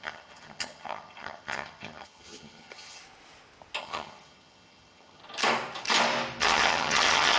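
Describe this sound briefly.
Ryobi cordless impact wrench driving a bolt in the Land Rover Defender's chassis. A run of short sharp knocks comes first.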